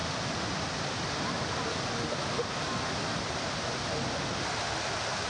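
Steady rush and splash of a large multi-tiered fountain: many water jets arcing and cascading into its basin.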